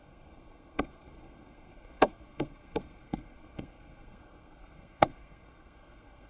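About seven sharp knocks or taps at uneven intervals, the two loudest about two and five seconds in.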